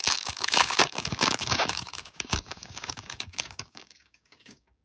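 A shiny foil trading-card pack wrapper being torn open and crinkled as the cards are pulled out. The crackling is dense for about the first four seconds, then dies away.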